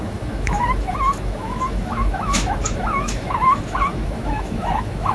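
Guinea pig giving a run of short, low squeaks, about three a second, with a couple of sharp clicks between them.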